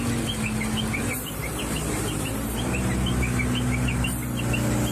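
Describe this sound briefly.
Diesel engine of a hydraulic mobile crane running under load, heard from inside the cab, its pitch stepping up and down several times as the crane works.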